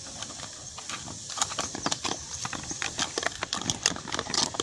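A dog licking out a plastic food bowl: quick, irregular wet clicks and taps of its tongue against the plastic.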